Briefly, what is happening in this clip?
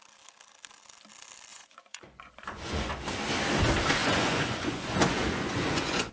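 Small clicks and knocks of hand work on duct fittings.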